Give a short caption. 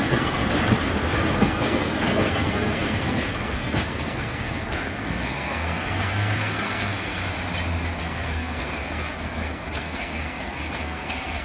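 A train passing on the line, wheels clattering over the rail joints. It is loud and steady for most of the time.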